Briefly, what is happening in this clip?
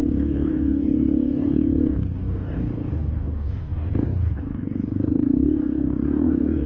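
Dirt bike engine running under steady throttle as the bike rides a sandy desert track, recorded on the bike itself.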